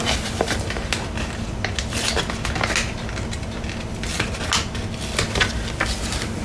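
Sticker sheets being handled and stickers peeled off their backing, in light scattered crinkles and clicks, the loudest about four and a half seconds in.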